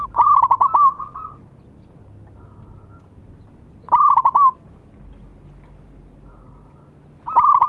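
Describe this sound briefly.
Zebra dove cooing.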